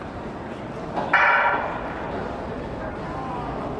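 Starting signal of a 100 m sprint: one sudden, harsh burst about one and a half seconds in, lasting about half a second, that starts the race.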